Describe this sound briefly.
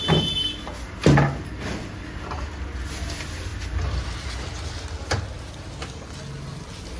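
Steady low rumble of road traffic.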